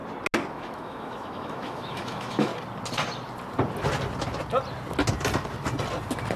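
A small van's rear door being opened with a clunk near the start, then outdoor ambience with light knocks and brief voice sounds.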